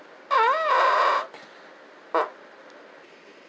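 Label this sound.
fart sound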